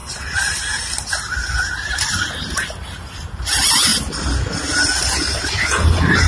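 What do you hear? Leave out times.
A small electric 1/10 scale RC rock crawler, running on a low battery, driving through mud and shallow water.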